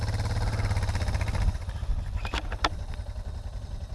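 Single-cylinder dual-sport motorcycle engine idling steadily, with a couple of short sharp clicks about two and a half seconds in.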